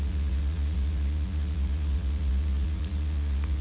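Steady low electrical mains hum with faint hiss from the recording microphone, with two faint ticks near the end.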